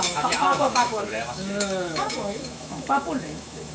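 Metal spatulas scraping and clinking on a hot steel teppan griddle, with a few sharp strokes in the first second, while beaten egg sizzles on the hot plate.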